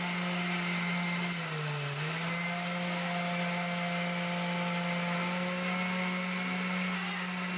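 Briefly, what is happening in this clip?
Countertop blender motor running steadily, blending a thick protein shake of milk, fruit, oatmeal and peanut butter.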